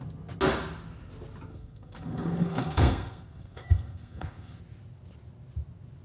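A few sudden knocks and thumps, like cupboard or door bangs in a kitchen: a loud one about half a second in, a louder one about three seconds in, then a few lighter knocks.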